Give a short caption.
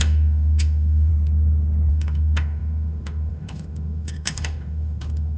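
Light, irregular metal clicks and ticks of a hex key being worked in the bolts of a DRO scale's mounting block as they are tightened, over a steady low hum.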